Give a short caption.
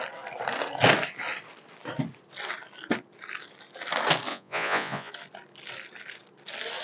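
Clear plastic garment bags crinkling and rustling in irregular bursts as clothes are handled and unpacked.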